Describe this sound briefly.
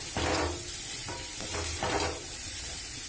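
Mushrooms, capsicum and onion sizzling in butter in a wok, with a spatula stirring and scraping them around the pan in several strokes over the steady sizzle. The vegetables are being sautéed for about a minute.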